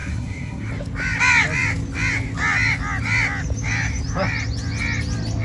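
Crows cawing over and over in short calls, several a second, some overlapping, loudest around the middle. A steady low hum runs underneath.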